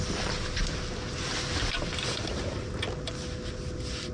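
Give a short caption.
Fishing boat ambience on calm water: a steady faint hum under light wind and water noise, with scattered small clicks and knocks of tackle and hull handling.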